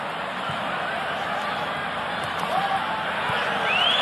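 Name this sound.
crowd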